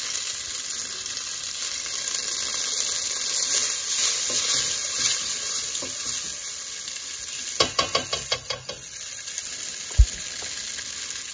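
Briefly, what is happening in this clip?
Cooked spaghetti sizzling in hot oil in a stainless-steel skillet as it is added and turned with a plastic pasta server: a steady high hiss.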